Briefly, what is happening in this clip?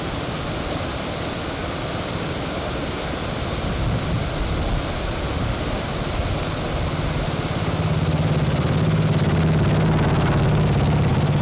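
Steady roar of a rain-swollen stream in spate, brown floodwater rushing fast over rocks and through bushes.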